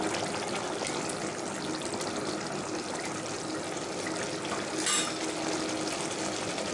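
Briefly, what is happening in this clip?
Chicken in green-chilli gravy simmering and sizzling in a wok.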